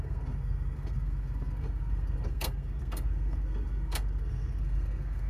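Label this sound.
car engine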